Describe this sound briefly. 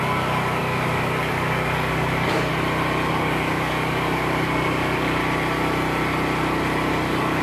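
A small engine running steadily at a constant speed.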